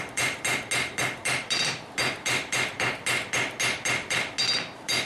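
Forging-hammer blows on a red-hot thin steel bar laid on an anvil, about four strikes a second, with a bright ringing note on each blow, as the bar is drawn out to a taper.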